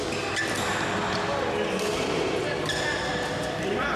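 Badminton rackets striking a shuttlecock in a rally: three sharp string pings about a second apart, over a murmur of voices.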